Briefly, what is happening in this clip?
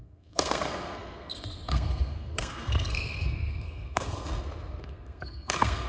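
Badminton rally.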